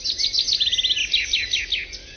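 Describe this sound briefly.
Wild birds singing.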